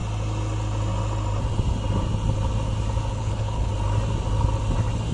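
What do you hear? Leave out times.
JCB 3DX backhoe loader's diesel engine running steadily while the backhoe digs and swings soil.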